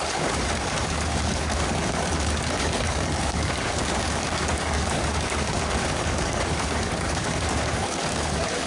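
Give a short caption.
Tuna being pole-caught and flung onto a boat deck: a dense, rapid clatter of fish slapping and flapping on the deck over the steady low hum of the boat's engine and the rush of water along the hull.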